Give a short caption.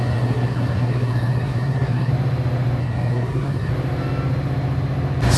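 Metra commuter trains.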